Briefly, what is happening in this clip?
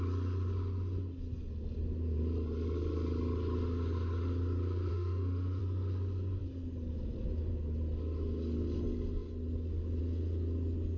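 Caterpillar 3406E inline-six diesel in a Peterbilt 379, tuned to 1000 hp, running hard through straight stacks.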